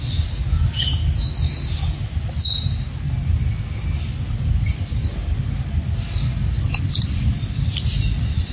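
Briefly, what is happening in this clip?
Forest ambience: scattered short bird chirps over a steady low rumble.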